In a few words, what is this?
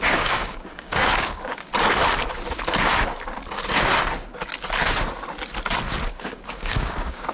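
snowshoe footsteps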